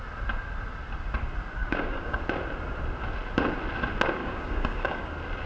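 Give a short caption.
Aerial firework shells bursting.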